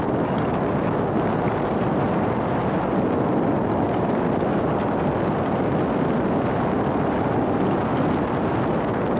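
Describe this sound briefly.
Steady road noise of a car driving: an even rushing of tyres and engine.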